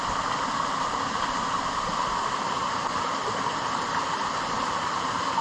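Steady, even rush of fast-flowing water.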